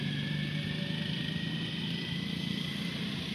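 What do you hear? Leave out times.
A small engine running steadily with a low hum, with a faint high hiss above it.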